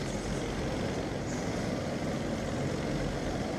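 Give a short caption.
Go-kart racing heard through an onboard camera: a loud, steady din of kart engine and rushing air.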